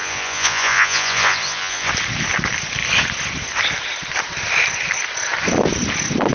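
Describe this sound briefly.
Footsteps and handling rustle from someone walking with a handheld camera on dirt and gravel: irregular crunches and knocks throughout.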